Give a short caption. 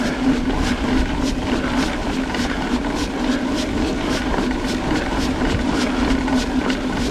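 Mountain bike riding along a dirt trail.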